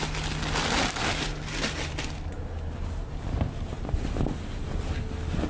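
Clear plastic bag crinkling and rustling as a folded T-shirt is pulled out of it. The rustle fades after about two seconds, leaving a quieter stretch with a couple of soft taps.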